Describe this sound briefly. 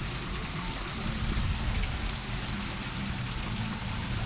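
Steady hiss of spraying, splashing water, with an uneven low rumble underneath.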